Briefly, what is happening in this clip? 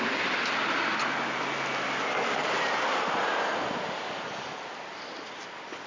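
Outdoor street noise.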